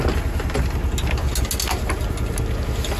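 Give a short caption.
Reefing lines on a sailing yacht being hauled through by hand.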